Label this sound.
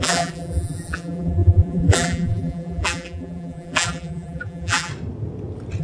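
camera shutter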